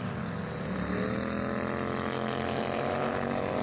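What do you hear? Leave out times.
Outlaw-class racing lawn mower engines running on the track.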